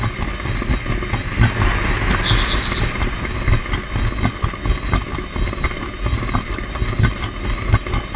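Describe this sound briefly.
Hotpoint front-loading washing machine running its spin cycle with no pressure switch, so the drum turns while still full of water and suds: a steady motor whine over low rumbling and irregular sloshing thuds.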